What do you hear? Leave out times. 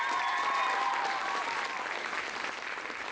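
Audience applauding steadily, many hands clapping.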